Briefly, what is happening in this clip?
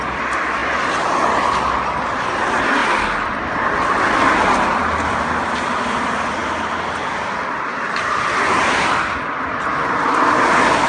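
Road traffic: several cars passing one after another on a road, tyre and engine noise swelling and fading over continuous traffic noise.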